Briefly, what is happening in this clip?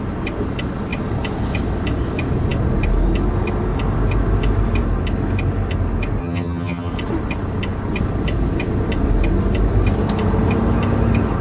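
Semi truck cab at low speed.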